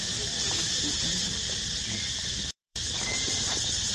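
Dense insect chorus of forest crickets or cicadas, a steady high-pitched hiss-like drone that cuts out briefly right at the start and again about two and a half seconds in.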